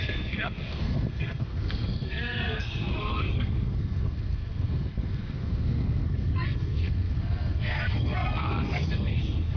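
Wind rushing over the microphone of an action camera on a selfie stick in a tandem paraglider flight, a steady low rumble that gets louder about halfway through, with voices calling out over it now and then.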